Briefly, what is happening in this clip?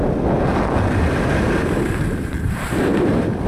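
Wind buffeting the microphone of a skier going fast down a groomed run, with the skis scraping over the snow.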